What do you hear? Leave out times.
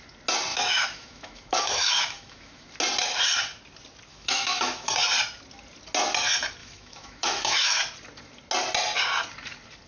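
A metal spoon tossing a sauce-dressed salad in a stainless steel pot.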